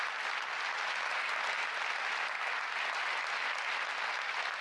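Audience applauding: dense, steady clapping that starts suddenly.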